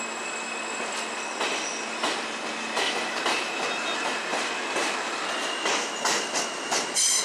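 New York City subway train running on a curved elevated track: steady wheel and rail noise with thin high-pitched wheel squeal. In the second half come a series of sharp clacks and short screeches, growing louder, with the loudest screech near the end.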